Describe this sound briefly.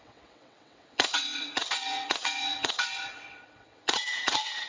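Zenith MP5-clone 9mm carbine firing subsonic rounds through a Dead Air Mojave 9 suppressor.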